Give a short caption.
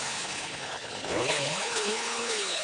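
Husqvarna 550 XP Mark II two-stroke chainsaw idling, revved up and back down in a series of short throttle bursts.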